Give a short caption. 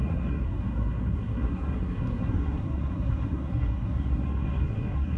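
Airbus A320-200's CFM56-5B turbofan engines spooling up to take-off thrust, heard from the cabin beside the engine.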